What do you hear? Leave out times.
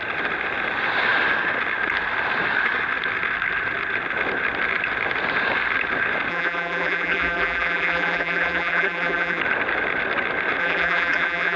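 Riding noise from a moving bicycle as picked up by an action camera: a steady rush of wind and road noise, with a few sharp clicks and rattles from bumps in the road.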